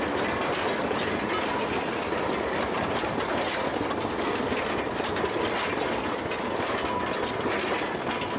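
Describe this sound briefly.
Empty narrow-gauge timber wagons rolling steadily past, their steel wheels clattering over the rail joints in a dense clickety-clack, with a faint thin steady tone above it.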